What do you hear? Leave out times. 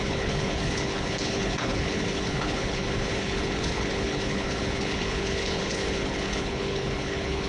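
Steady mechanical hum under a few sharp plastic clicks and taps as the air conditioner's indoor unit and cover are handled.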